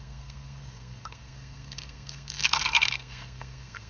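A short crunching, crackling sound a little past halfway, with a few faint clicks around it, over a low steady hum.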